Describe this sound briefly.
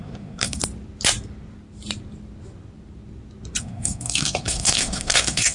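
A couple of small clicks.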